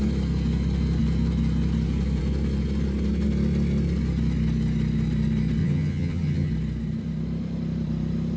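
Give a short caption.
A 2022 Yamaha XSR900's 890 cc inline-three engine idling steadily through an aftermarket full exhaust system.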